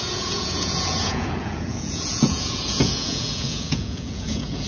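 Pneumatic impact wrench running as it undoes bolts on a car's rear axle hub, mostly a steady hiss of exhaust air, with a couple of light knocks about two and three seconds in.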